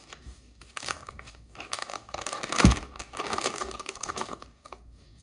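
Plastic piping bag crinkling and rustling in gloved hands as thick soap frosting is spooned into it, with one dull thump a little over two and a half seconds in.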